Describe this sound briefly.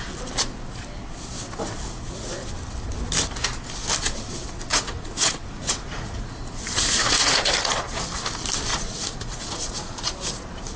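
Hands laying newspaper strips dipped in watered-down white glue onto a paper mache mask and smoothing them flat: faint, irregular wet-paper rustling with small clicks and scratchy swishes.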